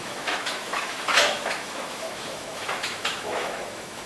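Whiteboard eraser wiping a whiteboard clean: a series of short, faint rubbing strokes, irregularly spaced.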